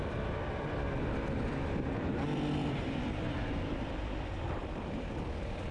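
Enduro motorcycle engine running while riding a trail, heard steadily under a heavy low rumble of wind on the microphone.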